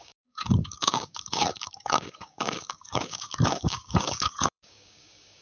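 Loud close-up crunching and chewing of crisp food: a quick, irregular run of bites and crunches that starts and stops abruptly.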